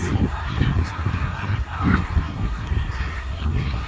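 Wind buffeting the microphone with a steady low rumble, over distant voices of players and spectators calling across an open field.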